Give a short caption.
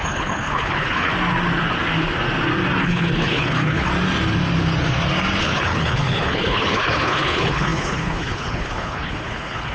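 City road traffic: cars and buses passing in a steady noise.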